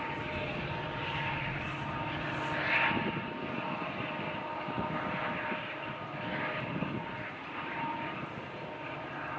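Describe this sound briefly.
Diesel locomotive engine drone as Metra MP36 425 pulls its train away, fading gradually, with a steady whine running through it and scattered knocks from the moving train.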